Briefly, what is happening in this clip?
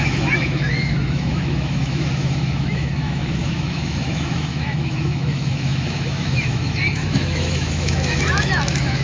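Steady low engine hum.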